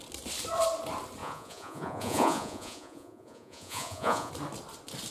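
Two huskies at play, barking in about four short bursts, the loudest about halfway through.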